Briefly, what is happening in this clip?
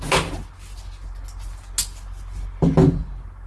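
Handling noise of opening a sealed cardboard card box: a folding knife cutting the seal, the lid coming off and a card in a hard plastic holder lifted from the foam insert, heard as scattered sharp clicks, taps and light scrapes.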